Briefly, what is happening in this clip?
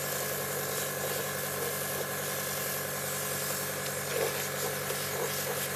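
A gravity-feed air spray gun hissing steadily as it sprays paint onto a steel wheel.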